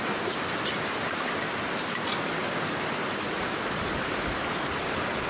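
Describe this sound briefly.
Steady rushing of a stream flowing nearby.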